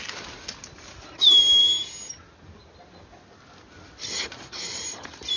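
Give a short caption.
A dog whining in short, high-pitched bursts.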